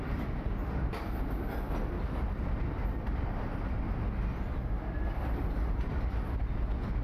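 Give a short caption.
Container flat wagons of a long freight train rolling past: a steady rumble and clatter of wheels on the rails, with brief sharp high-pitched wheel sounds now and then.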